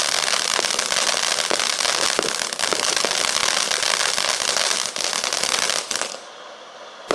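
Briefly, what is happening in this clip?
Ground fireworks fountain burning.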